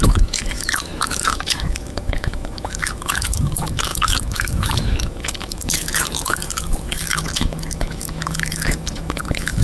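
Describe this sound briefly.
Chewing gum right at a microphone: wet, sticky smacks and sharp mouth clicks in an irregular stream.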